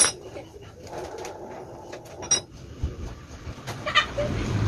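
A few short, sharp sounds over a quiet background, then a motor vehicle's low rumble building near the end.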